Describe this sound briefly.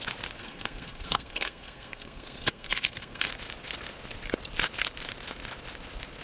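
Fingers crushing and crumbling chunks of reformed gym chalk in loose powder: a continuous dry crunching and crackling with frequent sharp snaps.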